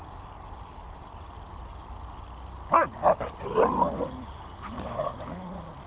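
Siberian husky barking twice in quick succession about two and a half seconds in, then yipping and grumbling vocalisations as the dogs play.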